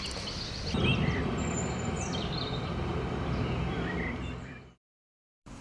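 Birds chirping and calling over a steady low background rumble of the lakeside, fading out to silence about four and a half seconds in.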